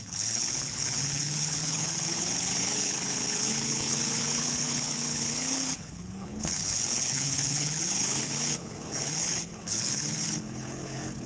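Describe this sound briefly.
Demolition derby car's engine, heard from inside the stripped-out cabin, revving up and down again and again as the car is driven around, its pitch rising and falling, over a steady high hiss.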